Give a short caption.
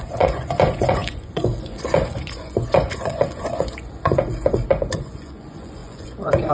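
Hot milk poured into a pot of flour roux.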